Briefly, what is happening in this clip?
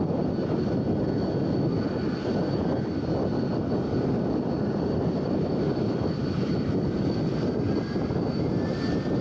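Boeing 747-400's four Pratt & Whitney PW4056 turbofans running as the jet taxis past close by.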